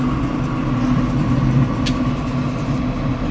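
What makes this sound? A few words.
machine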